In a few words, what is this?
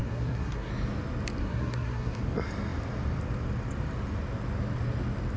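traffic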